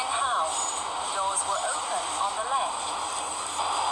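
A recorded automated announcement voice on an MTR Island Line train, speaking over the steady running noise and low hum of the train.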